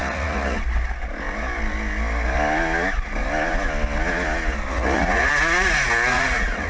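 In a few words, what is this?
dirt bike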